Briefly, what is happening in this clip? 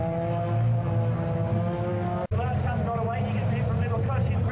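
Several banger racing cars' engines running and revving on the track.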